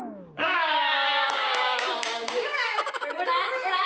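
Several people laughing, with a man clapping his hands about five times in the middle. A falling glide comes at the start.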